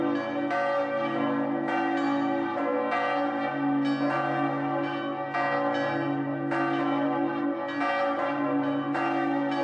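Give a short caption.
Several church tower bells ringing together in a continuous peal. Strokes follow each other quickly and overlap, over the steady hum of the larger, lower bells.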